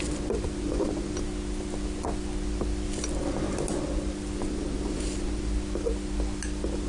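Scattered sharp little clicks of a steel tool against the small metal parts of a Bulova 218 watch movement as the yoke spring is worked at, over a faint steady hum.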